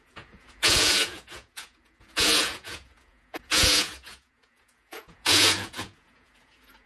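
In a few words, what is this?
power tool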